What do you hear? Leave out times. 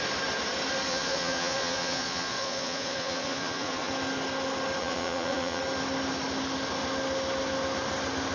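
An Amtrak passenger train approaching and passing close by at speed. As it nears there are steady high ringing tones and a run of sharp clicks that grow louder.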